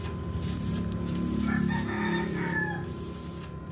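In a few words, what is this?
rooster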